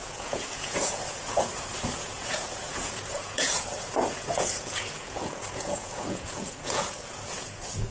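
Wooden spatula stirring and scraping a thick mix of glutinous rice, mung beans and brown sugar in a nonstick pot, making irregular soft scrapes and knocks.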